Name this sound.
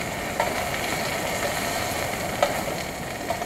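frying pan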